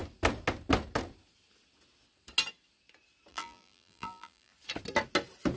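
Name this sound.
tool strikes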